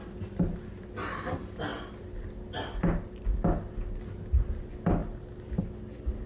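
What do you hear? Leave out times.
A stirring utensil knocking against a pot of melting marshmallows and butter as it is stirred.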